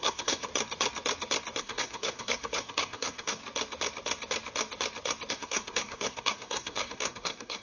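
Homemade drink-can engine running, its wire crankshaft and linkage clicking in a steady rhythm of about five beats a second; the sound cuts off suddenly near the end.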